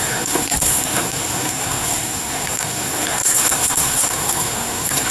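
Hand cutters snipping away the support wires of a telephone drop wire cable, heard as faint scattered clicks and handling noise, the sharpest click just under three and a half seconds in.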